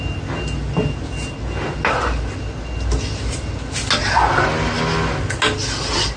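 A plastic spoon stirs thick mung bean stew in a non-stick wok, knocking sharply against the pan four times, with scraping and stirring noise in between.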